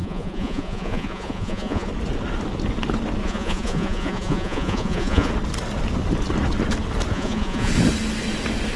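Mountain bike rolling fast along a dirt singletrack, with wind rumbling on the camera microphone and the tyres running over the ground. Scattered sharp clicks and rattles from the bike run throughout.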